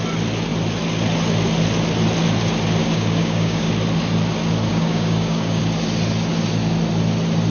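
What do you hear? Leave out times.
Steady low hum and buzz from large PA loudspeakers.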